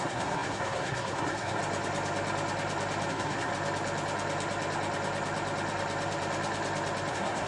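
Film projector running: a steady mechanical whirr with a rapid, even clatter from its film-advance mechanism.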